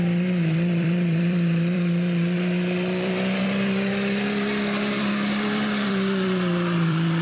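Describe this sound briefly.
Diesel pickup truck engines held at high revs under full load while pulling a weight-transfer sled.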